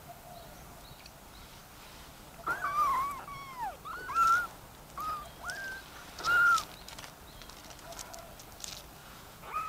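Kittens mewing: a string of short, high cries from about two and a half seconds in, then one more near the end.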